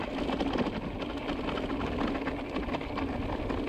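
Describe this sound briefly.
Electric mountain bike being ridden: a steady motor hum over wind on the microphone and tyre rumble on the trail.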